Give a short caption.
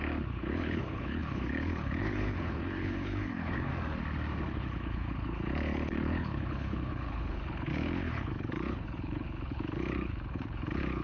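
Kawasaki dirt bike engine running hard and revving up and down continuously as it is ridden over rough trail, with frequent knocks and rattles from the bike.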